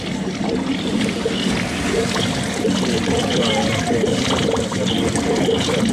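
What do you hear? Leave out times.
Water trickling and gurgling without a break.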